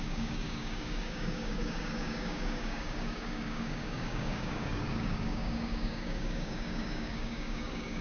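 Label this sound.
drone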